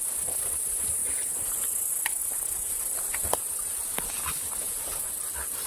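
Steady high-pitched insect buzzing, with footsteps through brush and scattered twig snaps, the sharpest a little under three and a half seconds in.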